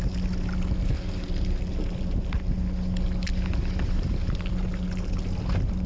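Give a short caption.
A fishing boat's engine running steadily with a low hum.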